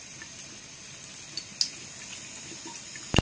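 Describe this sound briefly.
Thin stream of water trickling from a bathroom faucet into a sink, faint and steady, with scattered small ticks and splashes.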